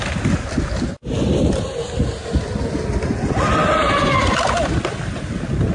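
Wind buffeting the microphone, with the high whine of a Pro Boat Miss Geico RC catamaran's twin brushless electric motors running at speed across the water, swelling and fading about three and a half seconds in.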